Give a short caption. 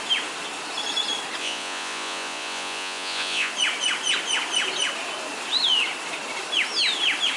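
Small birds calling.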